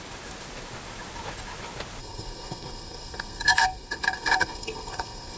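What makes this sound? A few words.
engine parts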